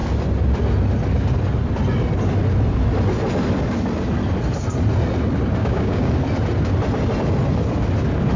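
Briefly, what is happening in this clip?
Steady clatter and rumble of steel wheels on rails as the cars of a double-stack intermodal container train roll past close by.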